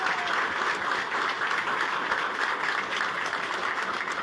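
Audience applauding: many people clapping at once in a dense, steady patter that eases slightly near the end.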